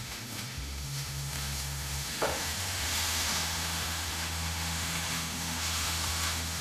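Shredded pulled pork sizzling in butter and its own juices in a hot cast-iron skillet, stirred with a silicone spatula. A single brief click comes about two seconds in.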